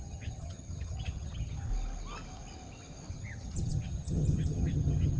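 Outdoor ambience of birds chirping now and then over a steady high-pitched insect drone. About three and a half seconds in, a louder low rumble comes in.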